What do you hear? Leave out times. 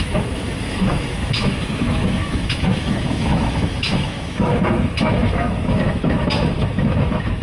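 GWR Manor-class 4-6-0 steam locomotive Odney Manor and its carriages rolling slowly past: a low rumble.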